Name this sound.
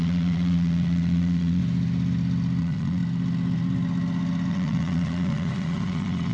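motorcycle exhaust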